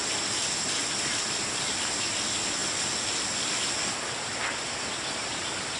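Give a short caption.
Insects droning in two steady high tones over a constant even hiss.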